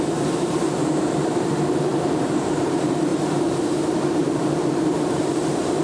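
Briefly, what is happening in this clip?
Steady roar of a paint spray booth's airflow, with the hiss of a gravity-feed spray gun spraying paint and a low steady hum under it.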